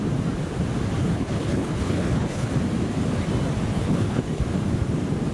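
Sea surf washing onto a beach, with strong wind buffeting the microphone: a steady, heavy low rush with no breaks.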